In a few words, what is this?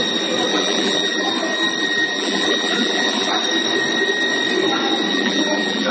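lathe motor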